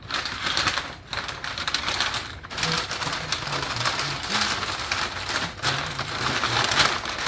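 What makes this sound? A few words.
paper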